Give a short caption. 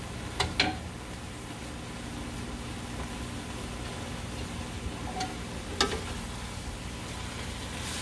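Wooden spatula stirring ground pork, patola squash and miswa noodles in a hot pan: a steady sizzle, with scrapes and knocks of the spatula against the pan now and then.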